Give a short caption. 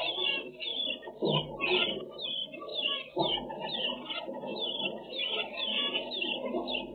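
Zebra finches calling faintly.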